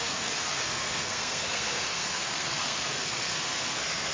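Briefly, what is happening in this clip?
Waterfall and the rocky cascade below it rushing in a steady, full roar of falling water.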